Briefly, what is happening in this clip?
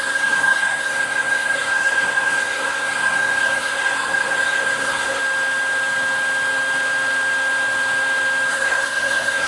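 Colorado Bee Vac bee vacuum running steadily with a whine, sucking bees off the comb through its hose. It slowly grows louder.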